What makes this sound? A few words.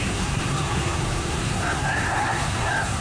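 rooster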